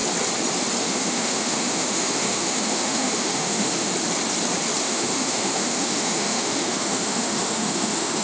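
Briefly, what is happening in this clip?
Spring water rushing and splashing through concrete trout-farm raceways.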